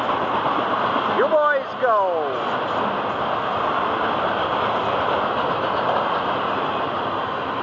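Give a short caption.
Florida East Coast Railway intermodal freight train's double-stack container well cars rolling past at about 40 mph: a loud, steady rumble of steel wheels on the rails.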